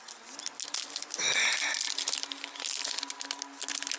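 Plastic tackle packet crinkling and crackling as it is handled, with many quick irregular crackles that grow busier in the second half.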